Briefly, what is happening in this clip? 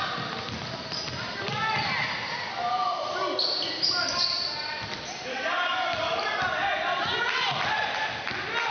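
A basketball bouncing on a hardwood gym floor during play, under a steady mix of players' and spectators' voices calling out, echoing in a large hall.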